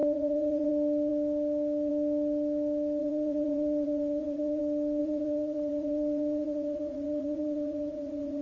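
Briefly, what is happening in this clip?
Singing Ring overtone bowl ringing: a long sustained hum on two steady tones an octave apart, with faint higher overtones, slowly dying away.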